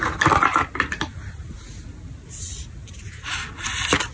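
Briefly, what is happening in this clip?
Tarot cards being handled and flipped: papery sliding and flicking of card stock in two bursts.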